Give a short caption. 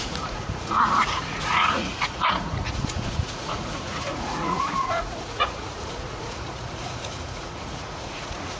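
White Swiss Shepherd puppies playing rough with adult dogs.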